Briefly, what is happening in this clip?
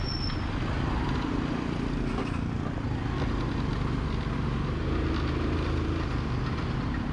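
Motorcycle engine running steadily at a low, even cruise with road noise, heard from the rider's own bike.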